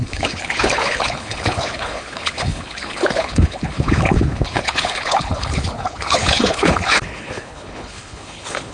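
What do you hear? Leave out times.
Otters splashing and sloshing water as they swim and tumble in a small pool.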